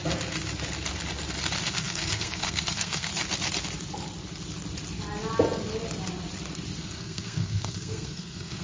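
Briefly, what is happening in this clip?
Spice paste sizzling in hot oil in a wok, stirred with a metal spatula.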